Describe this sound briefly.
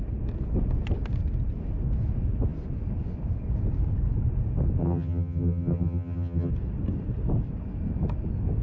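Wind rumbling on the microphone, with scattered light knocks and taps.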